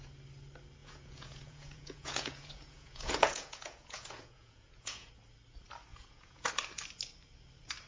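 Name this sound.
footsteps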